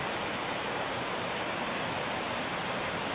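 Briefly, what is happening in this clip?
Small waterfall pouring into a pool below: a steady, even rush of falling water with no break.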